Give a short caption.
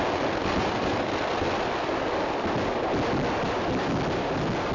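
Massed firecrackers of a ground-level fireworks barrage going off in a rapid, continuous stream of bangs and crackles that run together.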